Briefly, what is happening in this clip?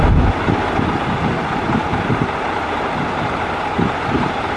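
Dump truck running with its bed raised, tipping a load of dirt and rock.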